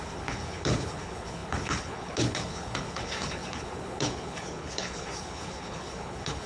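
Chalk tapping against a blackboard as characters are written: faint, irregular sharp clicks, several a second at times, the loudest a little over half a second in.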